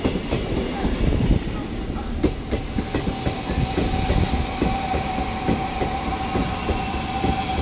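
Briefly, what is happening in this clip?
Dutch double-deck DD-AR push-pull train with mDDM motor cars rolling into a station platform.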